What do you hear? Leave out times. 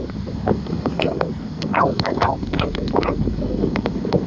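Heavy rain.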